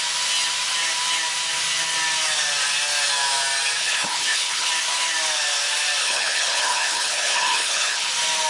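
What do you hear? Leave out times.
A power tool motor running steadily, its whine wavering slightly in pitch.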